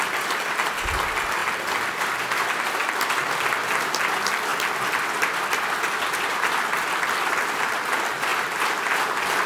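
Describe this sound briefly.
Audience applauding.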